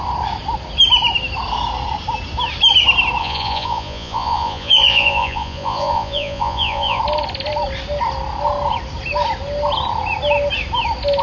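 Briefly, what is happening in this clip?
Wild birds calling in a busy chorus.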